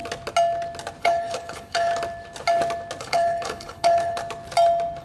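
A bell struck in a slow, steady beat, about eight strikes, each ringing a clear mid-pitched tone with higher overtones that fades before the next strike.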